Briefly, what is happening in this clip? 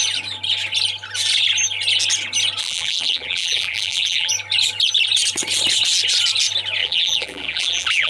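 A flock of budgerigars chattering and chirping continuously.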